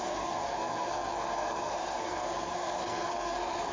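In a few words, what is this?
air compressor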